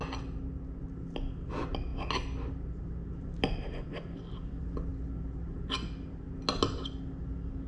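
Metal fork and knife clinking and scraping against a plate while cutting through pancakes: a string of short clinks, the sharpest a little past halfway and twice near the end. A steady low hum runs underneath.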